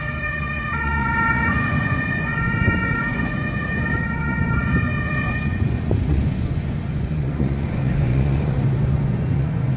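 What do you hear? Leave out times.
Two-tone fire engine sirens (German Martinshorn), each stepping back and forth between two pitches, with more than one sounding at once out of step.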